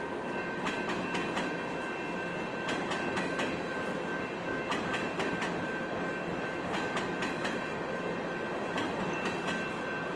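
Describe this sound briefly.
Freight cars rumbling and clattering over the rails through a level crossing with the crossing bell ringing. After a cut, the crossing bell keeps ringing while an approaching freight locomotive sounds its air horn.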